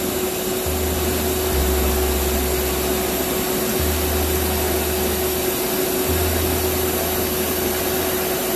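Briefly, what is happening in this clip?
TIG welder arc running continuously while welding a steel exhaust downpipe bend: a steady hiss with a steady hum tone running through it.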